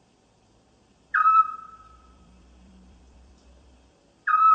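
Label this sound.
owl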